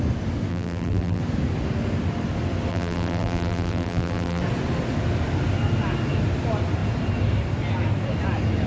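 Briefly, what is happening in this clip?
City street ambience: a steady low rumble of traffic with voices of people nearby.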